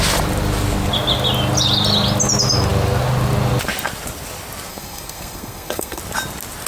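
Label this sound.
campfire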